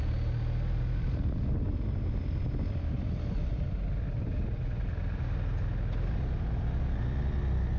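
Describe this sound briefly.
BMW R1250 GS's 1254 cc boxer-twin engine running under way, its pitch rising and falling with the throttle through the bends. Heavy wind rumble on the bike-mounted microphone sits underneath.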